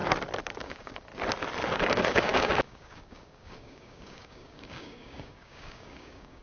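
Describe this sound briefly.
Plastic potting-soil bag crinkling and rustling as gloved hands scoop and pour soil into a stone container, with soil pattering and scraping.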